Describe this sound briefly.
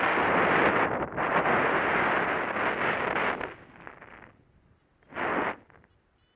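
Airflow of paraglider flight buffeting the camera's microphone.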